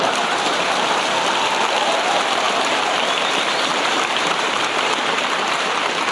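Large theatre audience applauding, dense clapping at a steady level.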